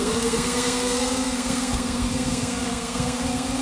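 DJI quadcopter drone hovering close by, its propellers giving a steady hum whose pitch wavers slightly, over low, uneven wind rumble on the microphone.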